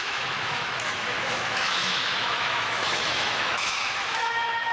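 Ice hockey in play: a steady din of rink and crowd noise with voices, broken by several sharp clacks of stick and puck. Near the end a held pitched call or shout rises above it.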